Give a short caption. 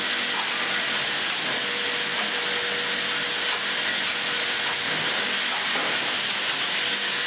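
Sawmill lumber-handling machinery (a random width stacker and its conveyors) running steadily: a constant loud, hissing mechanical noise with a faint hum and occasional light knocks of boards.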